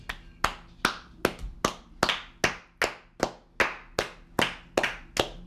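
A child clapping her hands in a steady, even rhythm, about two and a half claps a second, some fifteen claps in all.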